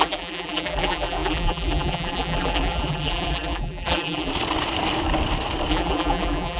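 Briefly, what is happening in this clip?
Mountain bike on a fast, rough dirt descent: wind rushing over the microphone, tyres on the trail, and frequent knocks and rattles from the bike.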